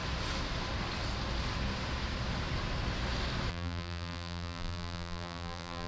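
Car driving slowly through an underground parking garage, heard from inside the cabin: a steady engine hum with tyre and road noise.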